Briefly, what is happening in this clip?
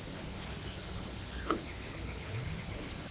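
Dense chorus of tropical wetland insects, a steady high shrill.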